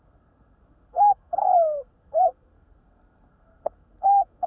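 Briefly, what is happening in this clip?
Spotted dove (cu đất) cooing its flock-gathering call: short phrases of three or four coos.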